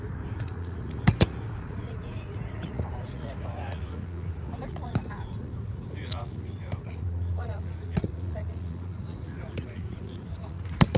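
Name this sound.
roundnet ball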